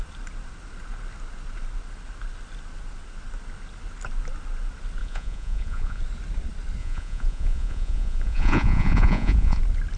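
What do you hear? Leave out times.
Kayak paddling: water splashing and lapping against the kayak's hull.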